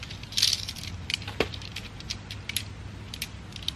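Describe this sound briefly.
Segmented tent poles being unfolded and their sections knocking and clicking together: a run of irregular sharp clicks and clacks.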